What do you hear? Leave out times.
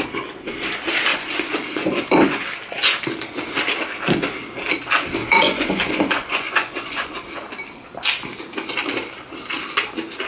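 A person chewing a crisp lettuce wrap.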